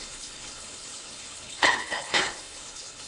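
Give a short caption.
Sliced onions sizzling steadily in hot oil in a pressure cooker.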